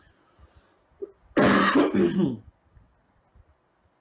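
A man clearing his throat once, a harsh rasp lasting about a second.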